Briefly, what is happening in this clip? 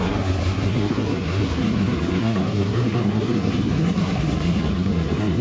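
Electric multiple unit passenger train running into the platform.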